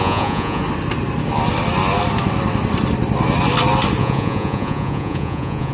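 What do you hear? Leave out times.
Road traffic: vehicles passing one after another, their sound swelling and fading, with a few sharp clicks along the way.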